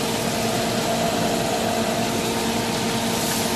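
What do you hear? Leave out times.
Butter and garlic cloves sizzling in a nonstick grill pan while a wooden spatula stirs them.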